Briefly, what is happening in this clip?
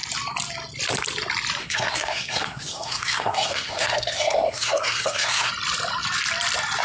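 Feet wading through the shallow water and mud of a flooded rice paddy: irregular splashing and sloshing.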